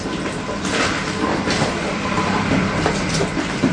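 A long cardboard box being opened by hand: scattered scrapes, taps and rustles of the cardboard, with a few sharper clicks about half a second in and near the end.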